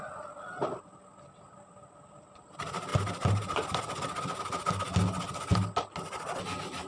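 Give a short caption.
Peeled raw cassava root grated by hand on a metal hand grater.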